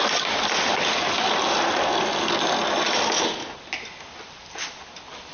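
Hose reel of a wall-mounted Giraffe Tools electric pressure washer rattling and clicking rapidly as the hose is pulled off it. It stops about three and a half seconds in, leaving only a few faint clicks.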